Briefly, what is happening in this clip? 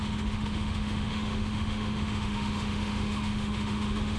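Gahir Nippy 45 mini combine harvester running steadily while cutting paddy, its engine a constant drone with a mechanical clatter.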